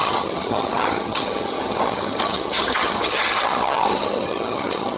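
Kitchen knife knocking on a wooden cutting board and being set down, with a few separate knocks early on and a denser run of kitchen clatter about three seconds in.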